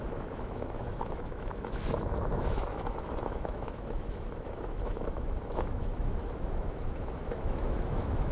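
Wind buffeting the microphone while a Leaperkim Lynx electric unicycle rolls along a gravel road, its tyre crunching over loose stones with scattered small ticks.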